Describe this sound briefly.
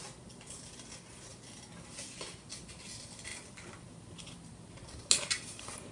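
Scissors snipping through paper card, faint and intermittent.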